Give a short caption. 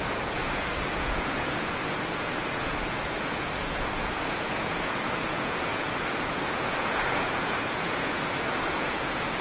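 Shōmyō Falls and Hannoki Falls pouring down side by side: a steady, unbroken rush of falling water.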